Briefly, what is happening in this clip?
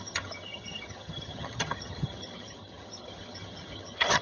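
Sharp metal clicks and knocks of a railroad spike and a steel bar being handled at a bench vise. They come in a few short clusters over a quiet background.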